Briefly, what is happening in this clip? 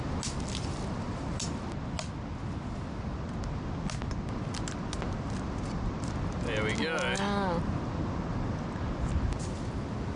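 Sharp knocks of a machete chopping into a husked coconut, scattered over a steady low rumble.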